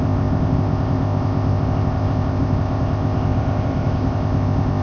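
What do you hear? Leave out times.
Diesel engine of a Class 43 InterCity 125 power car running steadily at a standstill.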